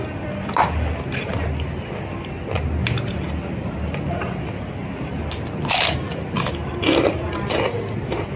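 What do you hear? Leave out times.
Eating sounds close to the microphone.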